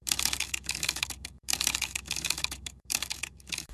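Fast typing on a computer keyboard: a rapid run of key clicks in three stretches, with brief pauses about one and a half seconds in and three seconds in.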